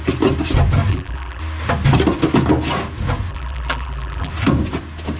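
Handling noise from hands working wiring in a car's sheet-metal trunk: scattered clicks, taps and rustles over a steady low hum.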